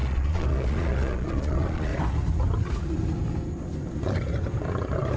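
Male lions fighting, several growling and snarling over one another in a dense, continuous brawl, with sharp scuffles mixed in.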